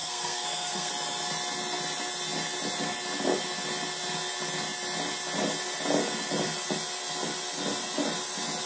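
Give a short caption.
Electric hand mixer running, its beaters working powdered sugar into browned butter and cream in a glass bowl.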